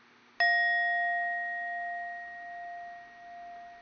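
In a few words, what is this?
bell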